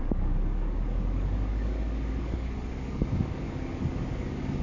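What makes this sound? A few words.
car engine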